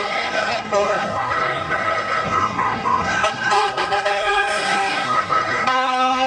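Truck air horns sounding continuously, several tones at once, their pitch stepping from note to note every fraction of a second like a played tune.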